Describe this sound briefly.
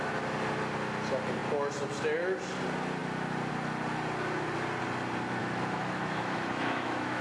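A generator running steadily in the background, a constant engine drone with a slightly wavering pitch.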